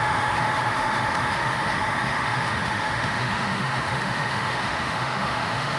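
HO scale model freight train rolling along the track: a steady rolling hiss with a held whine from the locomotives, and a rapid series of light ticks from the wheels over the rail joints, slowly getting quieter as the train pulls away.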